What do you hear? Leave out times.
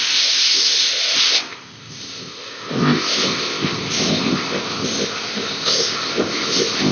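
2 ft gauge steam locomotives on the move.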